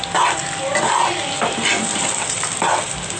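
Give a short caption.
A spatula repeatedly stirring and scraping a thick gram-flour and ghee mixture around a pan, in irregular strokes, with a light sizzle from the hot ghee as the Mysore pak mixture is roasted.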